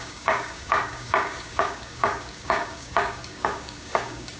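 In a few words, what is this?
knife chopping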